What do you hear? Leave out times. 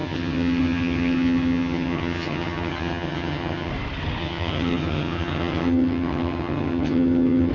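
Off-road riding lawn tractor's small engine running hard while driving.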